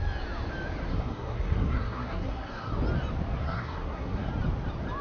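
Sea surf washing onto the beach, with wind buffeting the microphone as a steady low rumble. Distant voices of people on the beach, short high shouts and calls, carry over it.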